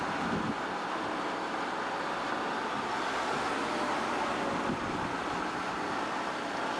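A car driving at steady speed on a road: an even rush of engine and tyre noise with some wind, and two brief bumps, one under a second in and one about five seconds in.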